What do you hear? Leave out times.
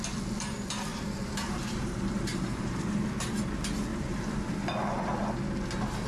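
Breakfast food frying and sizzling on a hot restaurant cooktop, with occasional clicks and scrapes of a utensil, over a steady low hum.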